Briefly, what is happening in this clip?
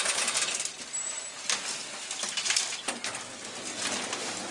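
Metal scissor-style collapsible gate of an old manually operated Otis traction elevator being pushed open by hand: a loud, uneven rattling clatter of the folding lattice with many clicks and knocks.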